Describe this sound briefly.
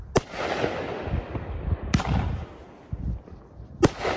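Pyrology No. 2 consumer firework cake by OMG Fireworks firing a volley of aerial shots.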